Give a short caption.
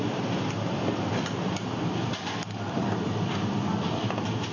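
Steady busy restaurant-kitchen din with a low hum, broken by a few short clacks and knocks.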